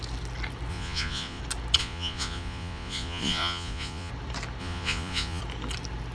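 Close-up chewing and biting of crispy fried chicken: scattered short crunches and crackles of the breading, with wet mouth sounds. A steady low hum sits underneath.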